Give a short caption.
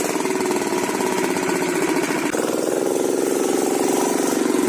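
Kirloskar diesel engine running.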